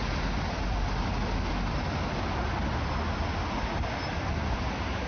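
Street traffic noise: cars on a town road, a steady low rumble with a single brief thump about four seconds in.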